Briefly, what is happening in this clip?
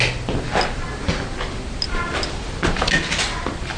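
Scattered light clicks and taps of someone walking through a room wearing a body camera.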